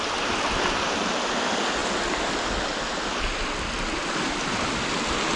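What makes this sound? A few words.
waves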